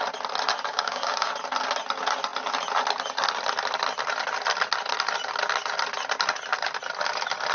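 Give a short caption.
Home-built foot-treadle wood lathe running at speed, its wooden gears meshing in a dense, continuous clatter of fine clicks.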